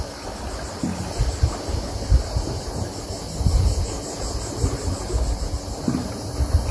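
Insects chirring steadily in a fast, high pulsing drone, with irregular low rumbles of wind on the microphone.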